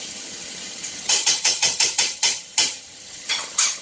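Metal spatula clinking against a steel frying pan as the curry is stirred and scraped: a quick run of about nine sharp strikes in a second and a half, then two more. A steady frying hiss runs underneath.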